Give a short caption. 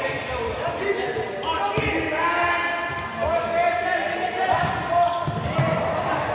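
Futsal ball being kicked and bouncing on a wooden sports-hall court amid shouting voices.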